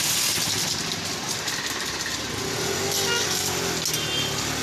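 Street noise with a motor vehicle engine running close by, its low hum growing stronger about halfway through, and a few sharp clicks of utensils.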